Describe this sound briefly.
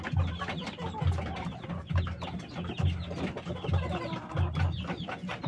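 Rooster pecking feed from a plastic bowl: quick beak clicks, with chickens clucking and chirping.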